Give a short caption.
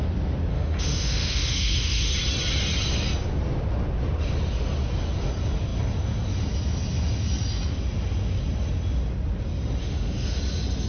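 Autorack freight cars rolling past close by: a steady heavy rumble of steel wheels on rail.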